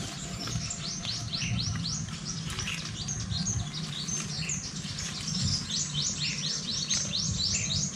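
A wild bird chirping in a quick run of short, high, falling notes, several a second, growing busier in the second half.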